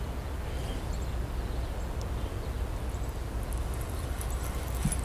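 Steady low outdoor rumble, with a few faint knocks near the end.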